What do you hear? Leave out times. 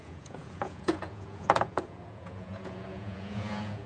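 Spring-clip latches on a truck's plastic air-cleaner housing snap open and the cover is pulled off, giving a few sharp clicks and knocks.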